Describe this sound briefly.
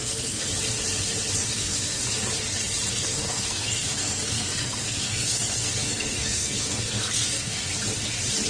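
Tap running steadily into a sink.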